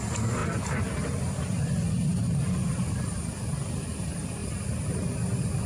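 Distant jet engines of an Airbus A320-family airliner at takeoff thrust during the takeoff roll: a steady low rumble.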